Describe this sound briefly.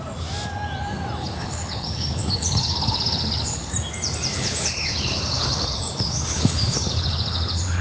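Songbirds singing: several fast, high trills and short whistled notes.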